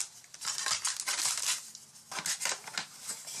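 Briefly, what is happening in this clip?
Thin wooden craft-kit pieces being handled and fitted together on a table: a steady run of light clicks, knocks and taps of board against board.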